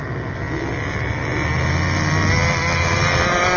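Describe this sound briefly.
Irvine 46 glow engine of a radio-control Sabre 56 model airplane running hard on its takeoff run.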